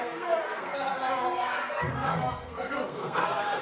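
Speech only: men's voices talking and chattering over one another, the words not clearly made out, in a large room.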